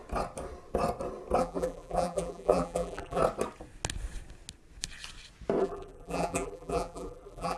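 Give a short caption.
Large dressmaker's shears cutting through knit jersey fabric on a wooden table, a continuous run of short snips and clicks with an occasional louder click.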